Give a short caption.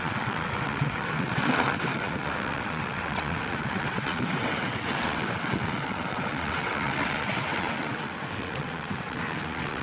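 Wind buffeting the microphone over choppy water, a steady rushing noise that swells in gusts now and then.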